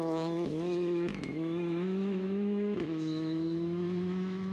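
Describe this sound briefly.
Ford Fiesta rally car's engine at full race pace.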